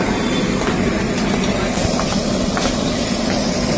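Steady hum of street traffic, with a few faint light clicks scattered through it.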